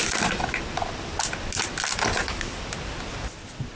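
A perfume box being torn open: faint, scattered crinkling and tearing of its packaging over the first two seconds or so, then near quiet.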